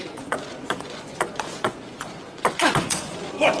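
A table tennis rally: a series of sharp clicks as the celluloid ball is struck by the players' rubber-faced bats and bounces on the table, about a dozen hits and bounces over a few seconds.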